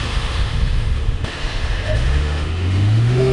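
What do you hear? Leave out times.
Jeep Wrangler Rubicon engine under load in deep mud.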